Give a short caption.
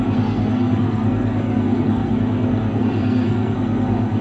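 A steady low hum.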